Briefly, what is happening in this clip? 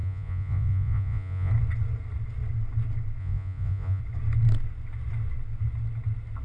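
Off-road 4x4 driving slowly along a rough dirt trail.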